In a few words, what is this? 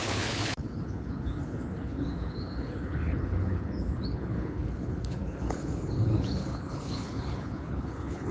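crow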